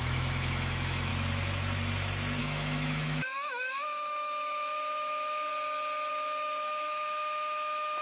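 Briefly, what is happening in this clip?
Skoda 1.9 turbo-diesel engine held at raised revs, about 1800 rpm, while a variable-geometry turbo cleaning solution is drawn into it.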